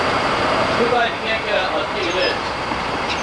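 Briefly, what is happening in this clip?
Steady rushing road and wind noise of a slow-moving vehicle.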